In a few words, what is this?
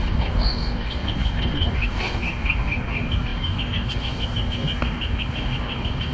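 bird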